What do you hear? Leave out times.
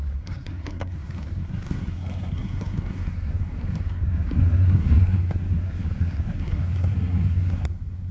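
Off-road vehicle engine running at fairly steady revs, the sound changing abruptly several times.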